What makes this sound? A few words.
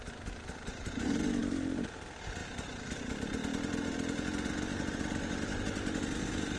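dirt bike engine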